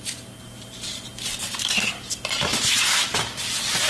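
Foam board pieces being handled and slid across a cutting mat: a run of short, irregular scraping and rustling sounds, mostly in the second half.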